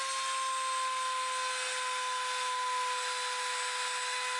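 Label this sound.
router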